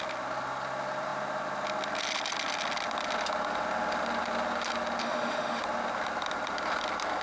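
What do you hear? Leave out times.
Car driving along, its engine and tyre noise running steadily.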